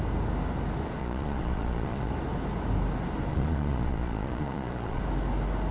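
Car's engine idling, a steady low rumble heard from inside the cabin while stopped at a light.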